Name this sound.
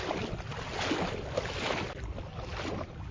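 water splashing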